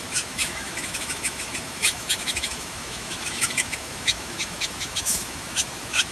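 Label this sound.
marker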